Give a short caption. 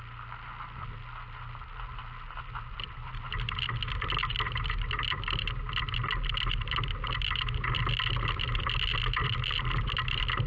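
Fiat Panda 4x4 driving along a rough gravel track: a steady low engine drone under the crunch of tyres and the rattle of loose stones.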